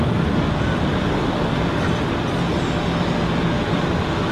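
Jet airliner's engines at climb power as it departs, a steady low rumble easing slightly as it climbs away.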